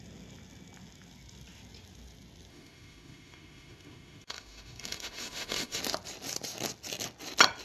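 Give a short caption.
Knife cutting through a crisp baked yufka pastry in an aluminium foil tray.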